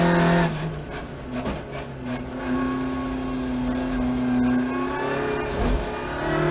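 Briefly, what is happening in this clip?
Audi RS 3 LMS TCR race car's turbocharged 2.0-litre four-cylinder engine, heard from inside the cockpit on a hot lap.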